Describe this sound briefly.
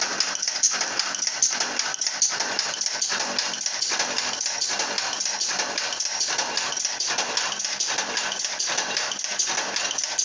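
Power press running a progressive die on metal strip: a fast, steady run of stamping strokes, knock after knock without a pause.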